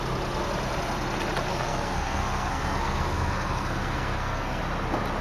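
A 1999 Nissan Sentra SE Limited's 2.0-litre 16-valve four-cylinder idling steadily, heard from behind the car near its exhaust tailpipe as an even, low hum.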